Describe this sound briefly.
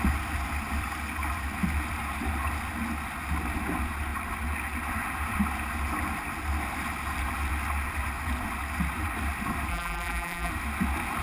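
Sailboat under sail close-hauled: water rushing along the hull and steady wind buffeting the microphone.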